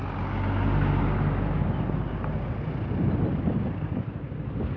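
Ride noise on a moving motorcycle: the bike's engine running and wind rushing over the microphone. A tanker truck's diesel engine passes close by, loudest about a second in.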